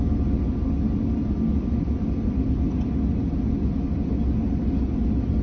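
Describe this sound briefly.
Jet airliner's engines running at taxi power, heard inside the passenger cabin: a steady low rumble with a constant whine on top.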